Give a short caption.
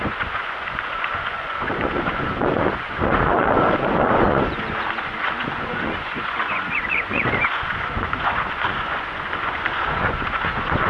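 Footsteps and the swish of grass as people walk along a grassy dirt track.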